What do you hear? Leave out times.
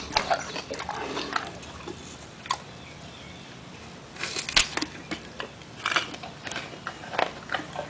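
A gorilla chewing an apple: irregular wet crunches, mouth clicks and lip smacks, coming in dense clusters now and then.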